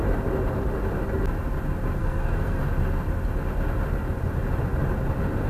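Steady road and engine noise of a car driving at speed, heard from inside the cabin, mostly low-pitched and even.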